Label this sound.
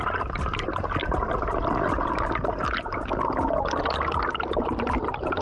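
underwater bubbles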